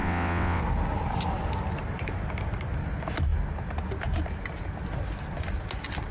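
Scattered small clicks and knocks of hands working the plastic clips and wiring connectors behind a steering-wheel airbag, a second or so apart with a quick cluster near the end, over a low steady rumble.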